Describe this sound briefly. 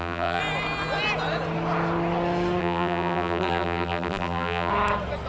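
A motor vehicle's engine running off-screen, its pitch rising slowly and steadily as it accelerates.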